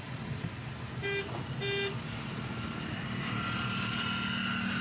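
Car horn giving two short toots, about half a second apart, heard over the steady engine and road noise inside a car's cabin on a wet road. In the second half a steady whine grows slightly louder.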